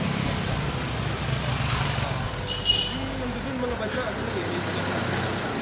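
Street traffic: a steady low rumble of vehicle engines with faint voices in the background. A short, sharp high-pitched chirp sounds about two and a half seconds in.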